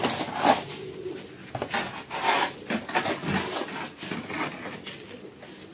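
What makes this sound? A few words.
rooster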